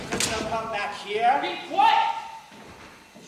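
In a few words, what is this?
slam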